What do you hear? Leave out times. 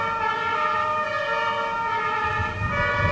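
German emergency vehicles' two-tone sirens (Martinshorn) sounding as fire engines and ambulances respond, a steady alternating high-low call, with more than one horn overlapping.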